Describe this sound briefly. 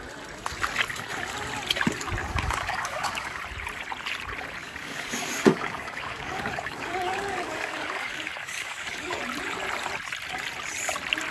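Small stream trickling and running over its bed, with a few sharp clicks now and then.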